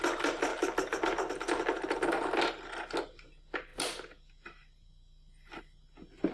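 Batteries being pressed into the plastic battery compartment of a Soehnle Professional 8320 baby scale: a quick run of small clicks and rattles for nearly three seconds. About four seconds in comes a single sharp click as the compartment is shut, then a few light knocks of the plastic housing being handled.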